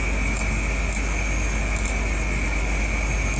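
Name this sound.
computer mouse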